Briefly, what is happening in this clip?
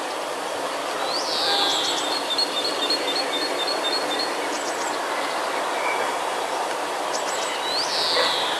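Trackside ambience: birds singing with repeated sweeping chirps and trills over a steady distant hum.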